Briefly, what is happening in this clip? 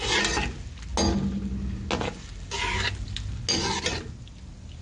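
A metal slotted spoon stirring and scraping tomato-and-onion masala around a metal kadai, giving about six sharp scrapes and clinks against the pan, irregularly spaced. The masala is frying faintly in oil beneath.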